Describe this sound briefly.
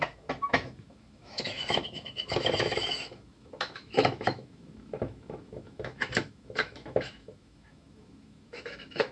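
Handling noises from a laser-printer drum unit being reassembled: irregular clicks and knocks of the plastic housing and metal drum shaft.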